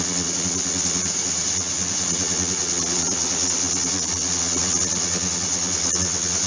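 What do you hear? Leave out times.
Ultrasonic cleaning tank running with water flowing through it: a steady electrical hum with a high hiss.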